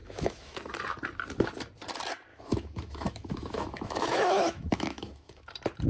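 Packing tape pulled off a handheld tape dispenser gun and run across a cardboard box, in several rasping strips, the longest about three and a half seconds in. Light taps and rustles of the box flaps being pressed shut come first.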